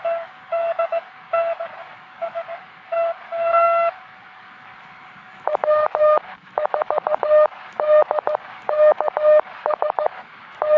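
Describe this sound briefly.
Morse code (CW) tones from a truSDX QRP transceiver.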